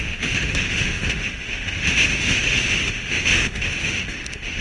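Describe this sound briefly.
Gale-force wind, about 38 knots gusting to 45, blowing across a sailboat's deck: heavy wind buffeting on the microphone under a high rushing hiss that swells and eases with the gusts, with breaking seas washing alongside.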